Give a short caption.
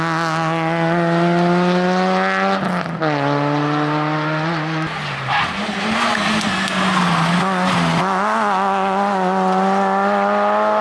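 Rally car engine running hard on a gravel stage.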